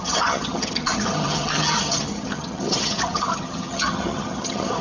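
A man drinking beer from a glass bottle in long swigs: an irregular string of gulps and liquid glugging in the bottle, with two louder gulps in the first two seconds.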